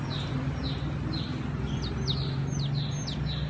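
Birds chirping: a short falling chirp repeats about three times a second throughout, joined in the middle by a run of sharper, hooked chirps, over a steady low hum.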